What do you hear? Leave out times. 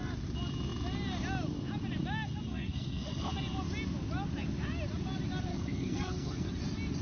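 Many dirt bikes and ATVs running close by, their engines idling with repeated revs that rise and fall in pitch.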